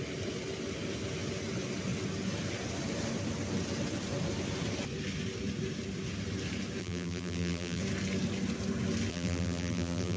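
New Holland CX6.80 combine harvester working through standing maize with its corn header: a steady engine drone over the rush of the threshing and header machinery, growing louder from about seven and a half seconds in as the machine draws near.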